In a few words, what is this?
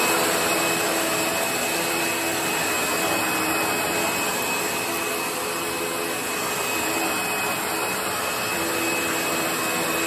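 vacuum cleaner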